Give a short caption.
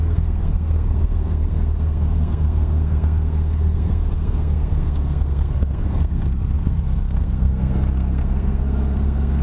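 Car engine running while driving at a steady pace: a constant low drone with little change in pitch, picked up by a camera mounted on the car.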